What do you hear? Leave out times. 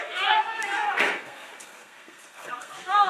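Players and spectators at an Australian rules football match shouting and calling out in overlapping bursts, with a few sharp knocks among them.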